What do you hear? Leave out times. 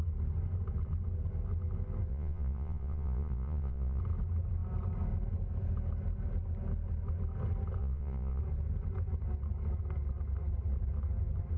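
Quad bike (ATV) engine running under way with a heavy low rumble, its pitch drifting gently up and down as the throttle varies.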